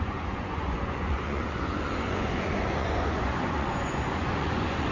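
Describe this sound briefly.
Road traffic on a multi-lane city street: a steady hum of cars.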